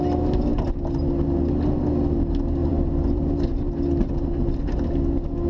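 Bobcat E50 mini excavator's diesel engine running steadily under hydraulic load, heard from the cab, with a steady whine over the drone. The ripper tooth is working a stump, and scattered sharp clicks and cracks sound over it.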